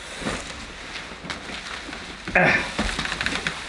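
Bubble wrap and plastic packaging rustling and crackling as a wrapped upright vacuum cleaner is pulled up out of a cardboard box, with a louder burst about two and a half seconds in and rapid fine crackles near the end.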